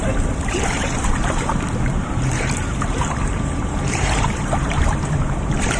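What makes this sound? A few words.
waves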